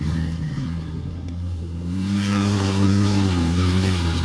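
Race car engine driven hard on a dirt track, its pitch rising and falling with the throttle. It gets louder about two seconds in as it revs up, with a rushing noise over it.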